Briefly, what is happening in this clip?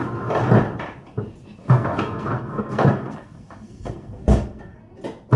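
Irregular clunks and clatters of a refrigerator freezer being opened and rummaged for ice, with one sharper knock late on.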